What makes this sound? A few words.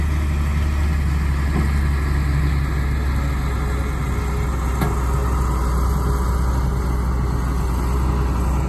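truck engine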